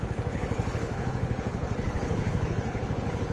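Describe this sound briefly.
Steady engine and pump noise from fire engines at work, with voices in the background.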